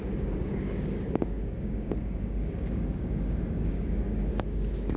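Steady road noise inside a moving car's cabin: a low rumble of tyres on wet pavement and the engine, with a few light clicks.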